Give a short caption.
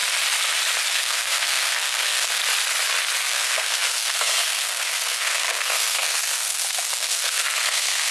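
Fresh bottle gourd leaves and stems sizzling in hot oil in a kadai, with a steady frying hiss, while a wooden spatula stirs them.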